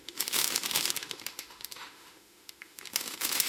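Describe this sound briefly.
Clear plastic bag around a bottle crinkling as the bottle is handled and turned. It comes in two spells.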